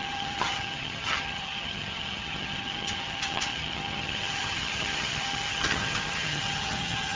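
Steady hum and high, even whine of a running CNC boring machine, with a few light clicks scattered through.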